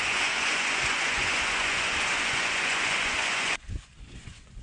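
Rushing mountain stream: a steady, loud rush of water over rocks. It cuts off abruptly about four seconds in, giving way to quieter open-air sound with a few low thumps.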